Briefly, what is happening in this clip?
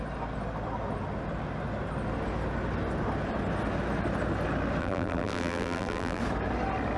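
Narrow-gauge Baguley diesel locomotives hauling a passenger train, engines running and wheels clicking over the rail joints.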